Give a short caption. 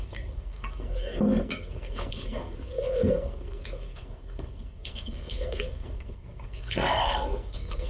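Close-up eating sounds: wet chewing with small irregular clicks and smacks, and fingers mixing rice on a steel plate.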